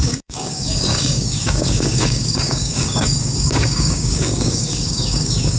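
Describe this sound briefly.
Scattered knocks of a bamboo planting stick jabbed into dry, burned soil and footsteps on charred ground, over a steady high-pitched chirring of insects.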